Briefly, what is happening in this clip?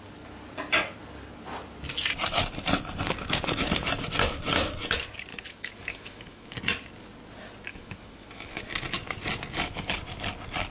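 Metal pizza cutter wheel rolling through a baked pizza and scraping and clicking against the ceramic plate beneath, in a series of short strokes.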